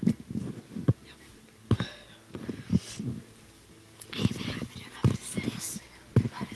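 Hushed whispering and rustling from a seated audience during a pause, with a few sharp knocks or thumps, three of them standing out as the loudest sounds.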